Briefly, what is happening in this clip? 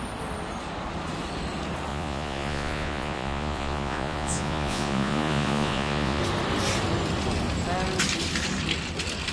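City street traffic: cars and a bus running close by, a steady low rumble with a few short sharp clicks.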